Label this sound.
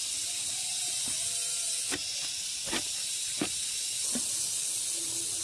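hoe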